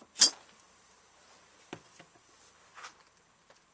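One sharp metallic clink about half a second in, then a few faint knocks, as the finned cylinder of a Ural motorcycle engine is taken off its piston and metal engine parts are handled.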